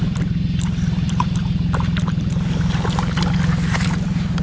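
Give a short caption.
Boat motor running steadily with a low hum.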